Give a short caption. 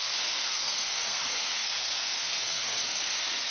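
Small waterfall spilling off a rock ledge into a shallow pool.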